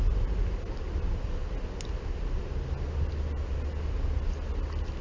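Low, steady outdoor rumble with a faint hiss over it, and a single faint tick about two seconds in.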